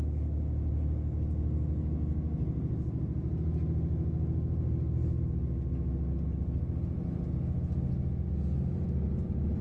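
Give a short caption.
Moving diesel train heard from inside the carriage: a steady low engine drone over the running rumble of the wheels on the rails.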